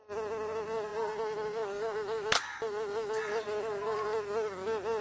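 Housefly buzzing: a steady, slightly wavering drone that starts just after the opening moment, with one sharp click about two and a half seconds in.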